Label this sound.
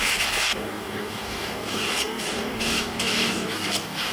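bamboo steamer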